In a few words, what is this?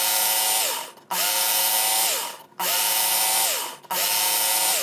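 knife sharpener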